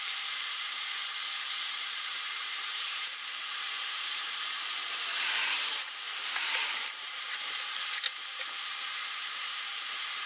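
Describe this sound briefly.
Paper towel rubbing over a metal knife handle: a steady, scratchy hiss in three stretches that each stop abruptly.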